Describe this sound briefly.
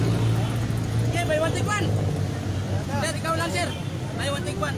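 Busy street ambience: a steady rumble of road traffic under a man's voice and crowd chatter.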